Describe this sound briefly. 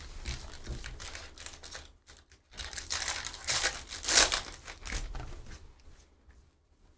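Plastic wrap being torn off a sealed trading-card hobby box and crinkled as the box is opened, in irregular crackly bursts.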